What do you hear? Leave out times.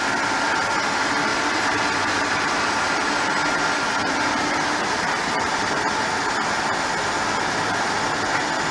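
Deckel FP 42 universal tool milling machine running: a steady whirring noise with gear whine.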